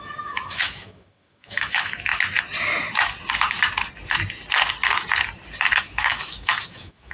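Stickerless 2x2 Rubik's cube turned by hand: plastic layers clicking as they turn. A single click about half a second in, then a rapid run of clicks for about five seconds, the cube being turned through repeated righty-algorithm moves.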